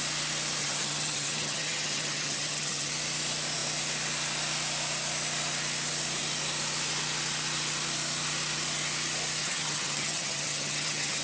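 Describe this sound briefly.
Pressure washer running steadily: a constant machine hum under the loud hiss of the high-pressure water jet spraying against wooden log walls.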